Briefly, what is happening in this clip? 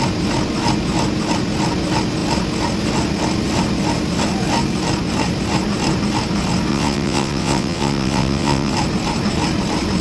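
Milling machine spindle turning a boring bar that cuts out the bore of a forklift steering axle housing: a steady machine hum.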